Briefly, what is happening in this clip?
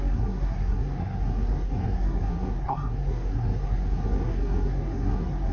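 Semi-truck cab noise while driving on the highway: a steady low engine and road drone with a constant hum.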